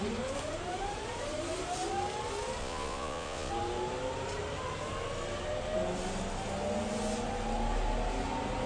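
Mitsubishi GTO-thyristor VVVF inverter of a JR 209 series 1000 motor car accelerating: a whine of several tones that rises from a low pitch just after the start and climbs, jumping to new pitches several times, over a steady low running rumble.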